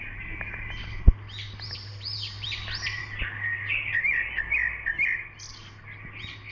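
Birds chirping and twittering in a busy chorus of quick, repeated arching notes over a steady low hum. A single sharp click about a second in.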